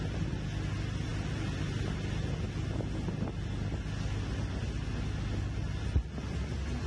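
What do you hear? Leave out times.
Bus engine running steadily with road noise, wind buffeting the microphone at the open window.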